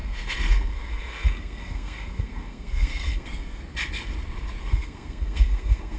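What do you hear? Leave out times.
Uneven scraping and rustling of clothing and gear against narrow sandstone walls.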